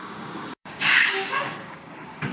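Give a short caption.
Recyclables clattering and banging into the hopper of a McNeilus rear-loader garbage truck as a blue recycling cart is tipped and emptied.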